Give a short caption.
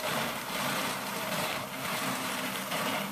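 Hand-cranked Mark V drum carder turning, its wire-toothed drums brushing wool and alpaca fiber with a steady, rhythmic rasping hiss over a low mechanical hum.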